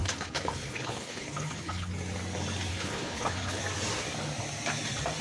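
A low steady hum with faint rustling and a few light knocks as a clothes iron is worked over folded cloth.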